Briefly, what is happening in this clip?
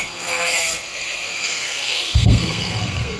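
Cordless angle grinder with a thin metal cutting disc cutting through mild steel sheet.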